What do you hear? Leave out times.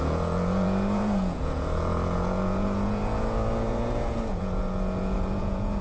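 BMW G310 RR's single-cylinder engine accelerating through the gears. The revs climb.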